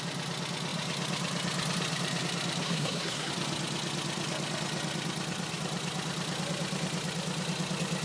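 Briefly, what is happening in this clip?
A sandrail's air-cooled flat-four engine with twin carburetors idling steadily.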